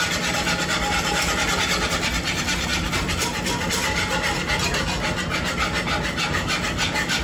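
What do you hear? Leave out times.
Metal wire whisk beaten quickly back and forth in thick gravy in a cast iron skillet, the wires scraping against the pan, to whisk out lumps.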